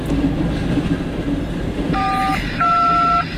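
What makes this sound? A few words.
freight train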